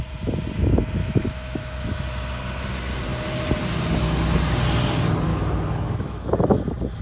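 Half-ton pickup on Mattracks rubber track conversions driving past close, its engine and tracks loudest about three and a half to four and a half seconds in, with a hiss of thrown snow as it goes by. Wind buffets the microphone at the start and again near the end.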